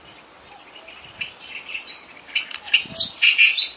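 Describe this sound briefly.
Oriental reed warbler singing: a faint run of notes.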